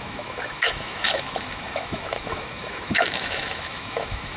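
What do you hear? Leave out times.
A cow drinking from a metal water trough: irregular slurps and sloshes of water, a few of them much louder than the rest.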